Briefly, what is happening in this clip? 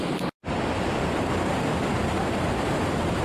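Mountain creek rushing over rocks into a pool.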